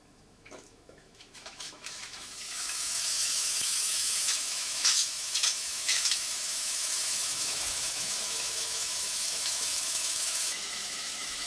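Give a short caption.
Beef burger patty frying in oil in a nonstick pan.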